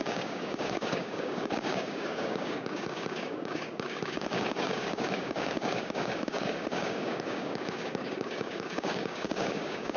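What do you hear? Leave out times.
Super Nova 100-shot compound firework cake firing: a few separate shots.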